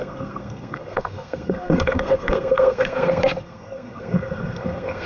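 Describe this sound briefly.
Underwater camera audio: a scuba diver's exhaled bubbles rushing in irregular bursts, with a few sharp knocks and a faint steady hum underneath.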